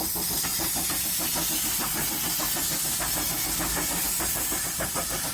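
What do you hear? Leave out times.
Steam-hauled heritage train passing close by: wheels clicking over the rail joints as the coaches roll past.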